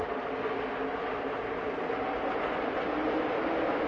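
A field of NASCAR Xfinity stock cars' V8 engines running at full throttle together, heard as one steady, even drone.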